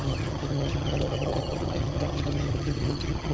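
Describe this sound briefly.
Open-air ambience beside a plantation ditch.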